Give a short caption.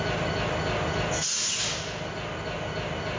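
Norfolk Southern diesel locomotives, an EMD SD70ACe and a GE ES44AC, with their engines running steadily.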